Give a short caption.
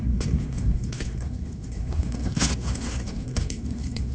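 Heavy knife slicing fresh lemongrass stalks on a wooden block: a run of crisp cuts through the fibrous stalks.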